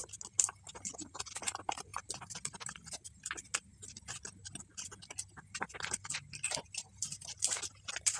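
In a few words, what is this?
plastic packaging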